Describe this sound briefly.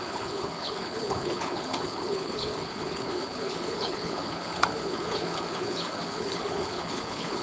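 A dove cooing low and repeatedly in the background.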